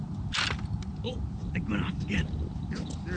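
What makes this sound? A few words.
snow crunching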